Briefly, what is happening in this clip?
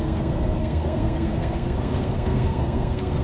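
Scania N94UD double-decker bus under way, heard from inside the passenger saloon: its five-cylinder diesel and ZF automatic drivetrain run steadily, with road and body noise.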